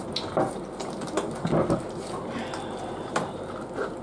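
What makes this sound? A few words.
cutlery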